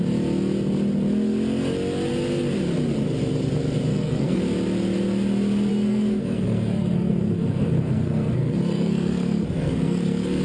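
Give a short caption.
Super Street race car's engine at racing speed, heard from inside the cockpit, very loud. The revs climb and fall again and again as the car accelerates and lifts through the laps.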